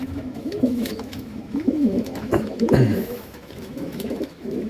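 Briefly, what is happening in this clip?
Domestic racing pigeons cooing, repeated low wavering coos, with scattered knocks and rustles as a straw nest bowl is lifted out of a nest box.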